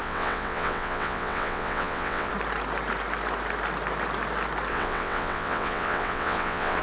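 Large audience applauding steadily, many hands clapping at once in a dense, unbroken wash of applause.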